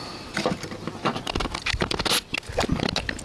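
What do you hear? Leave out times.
Cordless drill-driver bit scraping and clicking irregularly against the screws of a dryer vent cover.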